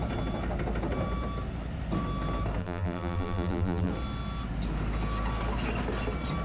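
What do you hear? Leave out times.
Volvo EC210DL crawler excavator's diesel engine running under hydraulic load as the machine swings and works its boom and bucket.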